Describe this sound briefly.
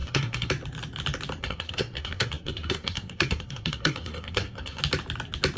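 Fast, continuous typing on an LZ REs TKL custom mechanical keyboard built with a top-mounted aluminium plate, a brass weight, and lubed, filmed vintage WYSE Cherry MX Black linear switches under GMK keycaps.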